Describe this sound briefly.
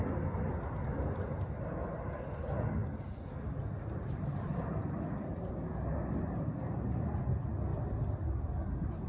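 Steady low outdoor rumble with no clear pitch.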